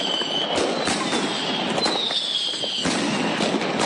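A 70-shot salute firework cake firing shot after shot: sharp bangs come about two or three a second. For the first three seconds a high falling whistle sounds about once a second.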